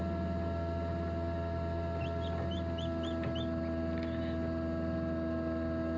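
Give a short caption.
Steady mechanical hum from the incubator's fan and motor.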